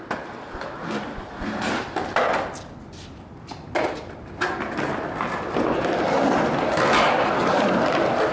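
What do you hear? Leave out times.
Skateboard wheels rolling and carving around the walls of an empty concrete pool, the rumble swelling loud several times as the board runs up the walls, with a couple of sharp clacks early on the run.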